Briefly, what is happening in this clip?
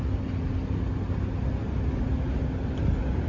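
Road traffic.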